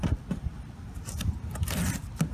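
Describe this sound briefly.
Tape being peeled off a truck cap's window frame and rubber seal: small crackles and clicks.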